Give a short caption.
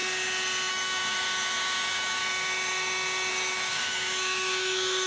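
Small electric milling spindle on an ABB IRB 120 robot arm running at high speed while milling, a steady high-pitched whine with a faint hiss.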